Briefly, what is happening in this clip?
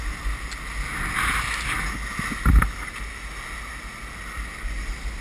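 Skis hissing and scraping over packed snow, with wind rushing over a GoPro's microphone.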